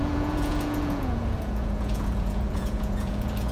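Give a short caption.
Volvo B7TL double-decker bus heard from inside the saloon: the diesel engine's low rumble under a steady hoover-like whine.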